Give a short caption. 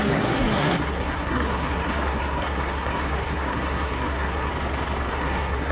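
Large flatbed truck's engine idling steadily.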